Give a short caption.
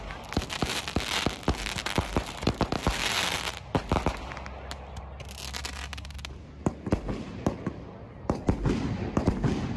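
Firecrackers going off in rapid, irregular succession, sharp pops over a crackling hiss.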